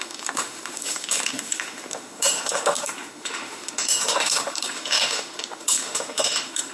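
Metal spoon clinking and scraping against a ceramic bowl and ice cubes as it scoops berries, a run of short, irregular clinks, some with a brief ring.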